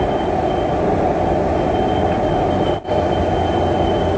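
Steady machinery noise in an iron-pipe factory: a constant low rumble with a thin steady whine above it. It cuts out for an instant a little after two and a half seconds in.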